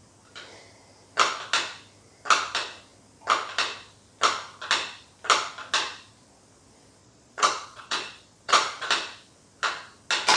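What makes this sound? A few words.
weightlifting reps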